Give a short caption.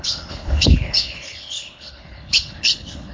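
Female ultramarine grosbeak (azulão) calling with short, sharp, high chirps repeated at irregular intervals, the call used to excite male azulões. A few low thumps break in.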